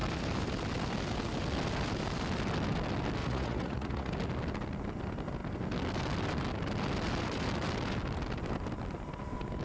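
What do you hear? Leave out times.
Suzuki DF140 four-stroke outboard running hard under way.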